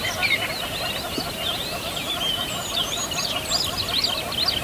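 A dense chorus of many birds chirping and whistling, with calls overlapping without a break.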